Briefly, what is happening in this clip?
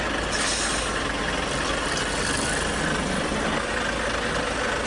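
Heavy truck engine idling steadily.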